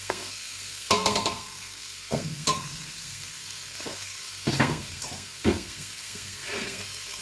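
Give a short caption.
Diced onions sizzling in a pot of melted margarine, a steady frying hiss.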